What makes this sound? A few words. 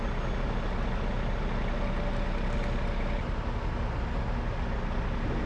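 truck engine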